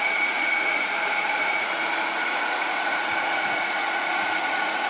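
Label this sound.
blower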